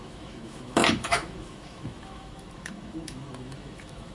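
Small metal hand tools clinking: a loud cluster of two or three sharp clinks about a second in, then a few faint clicks.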